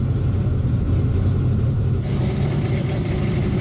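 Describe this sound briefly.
Drag race car's engine running at a high idle with repeated throttle blips, the revs rising and falling over and over.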